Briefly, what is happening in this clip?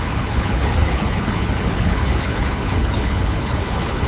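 Street traffic.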